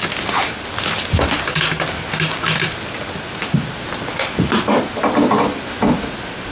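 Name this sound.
vacuum cord reel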